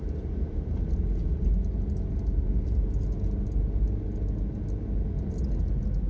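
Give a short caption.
Car driving along a road: steady low rumble of engine and tyres. The engine note rises and falls a couple of times as the speed changes.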